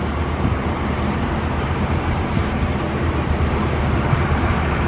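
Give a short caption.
EMD SD80ACe diesel-electric locomotive's 20-cylinder two-stroke engine working hard as a rear helper, pushing a loaded iron-ore train up a steep grade, over the steady rumble of the ore wagons rolling.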